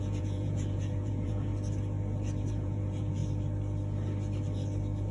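Felt-tip pen scratching repeated short, quick strokes on paper, over a steady low hum.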